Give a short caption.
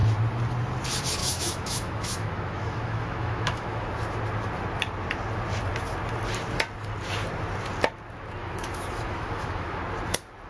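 Metal Plasti Dip cans and cardboard being handled, with scattered clicks and knocks, over steady background noise with a low hum.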